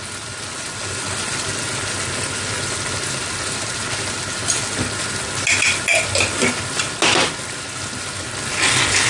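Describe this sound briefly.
Wooden spoon stirring a thick spinach sauce in a stainless steel pot, over a faint steady sizzle from the pan.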